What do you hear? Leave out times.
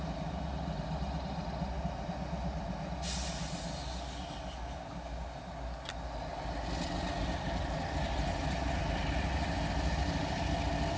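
Approaching CSX GE ES40DC diesel locomotive, its engine rumble growing steadily louder, sounding its air horn for a grade crossing.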